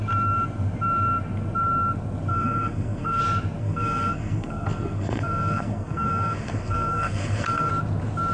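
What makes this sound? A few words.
reversing alarm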